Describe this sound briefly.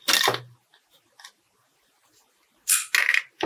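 Scissors snipping plastic drinking straws into pieces.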